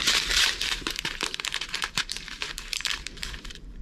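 Small plastic bags of diamond-painting drills crinkling as they are handled, with many small sharp clicks from the rhinestone-like drills shifting inside; the rustling eases briefly near the end.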